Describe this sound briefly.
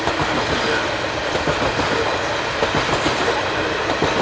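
Loaded coal hopper cars of a freight train rolling past: a steady rumble of steel wheels on rail with a quick, continuous run of wheel clicks.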